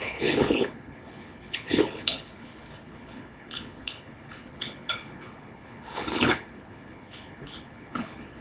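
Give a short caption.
Eating seaweed soup: several spoonfuls slurped in short noisy bursts, between light clinks and taps of a wooden spoon and chopsticks against a ceramic bowl.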